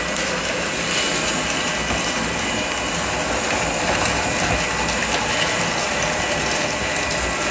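Homemade robotic wet Swiffer driving across a hardwood floor, its drive motors and mop pad making a steady, even hiss-like running noise.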